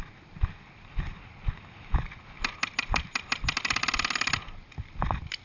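Paintball marker firing: several quick single shots about two seconds in, then a fast burst lasting about a second. Footsteps thud on the ground about twice a second throughout.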